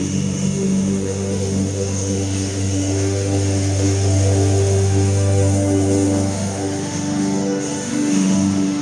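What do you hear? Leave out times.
An engine running steadily, a hum that swells and eases a little.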